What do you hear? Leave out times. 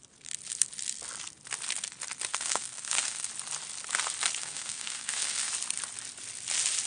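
Ice cracking slowly: a dense, irregular run of crackles and sharp snaps.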